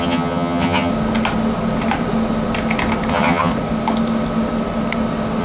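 Computer keyboard keystrokes: sparse, irregular clicks as a command is typed, over a steady background hum and a faint high whine.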